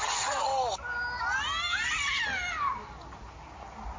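A cat's long, drawn-out yowl that rises and then falls in pitch, the threatening call of a cat squaring up to another cat. It comes after a short burst of noise and a voice in the first second.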